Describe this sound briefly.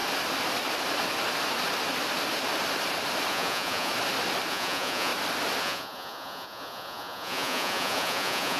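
Small waterfall pouring onto rocks: a steady, even rush of falling and splashing water.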